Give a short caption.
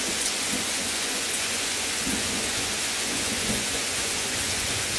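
Heavy rain falling steadily.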